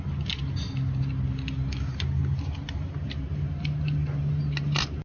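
Light clicks and taps of plastic toy vehicles being handled, over a steady low hum, with a louder click near the end.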